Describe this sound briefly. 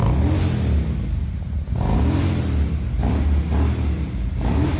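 Harley-Davidson Tri Glide Ultra trike's V-twin running through Screamin' Eagle Street Cannon slip-on mufflers.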